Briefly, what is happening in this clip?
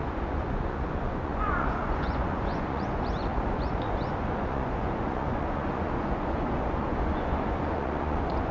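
Steady outdoor city ambience: a low rumble of distant traffic.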